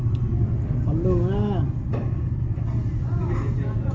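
Steady low rumble of restaurant background noise, with a short voice a little over a second in and faint voices near the end.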